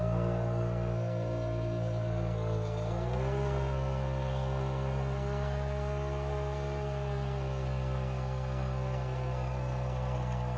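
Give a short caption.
Polaris RZR Turbo's turbocharged engine held at high, steady revs during a burnout, spinning the rear tires to smoke.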